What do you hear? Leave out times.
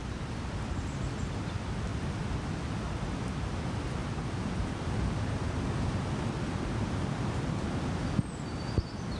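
Steady rushing of whitewater in a rocky creek, an even roar with no break.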